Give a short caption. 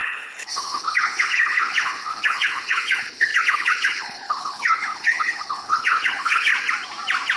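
Chowchillas (Spalding's logrunners) singing: short phrases of rapid notes, repeated one after another almost without a break.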